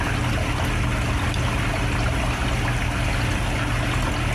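Steady background noise: a low hum under a faint even hiss, with no distinct events.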